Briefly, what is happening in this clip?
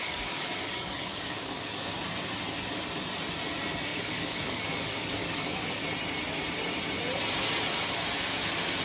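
Homemade circular-saw sawmill running, its blade cutting steadily through a trembesi (rain tree) log.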